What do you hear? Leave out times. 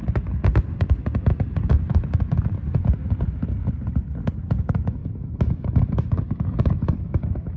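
Fireworks display at full intensity: a rapid, overlapping barrage of cracks from aerial shells bursting, over a continuous low rumble of booms.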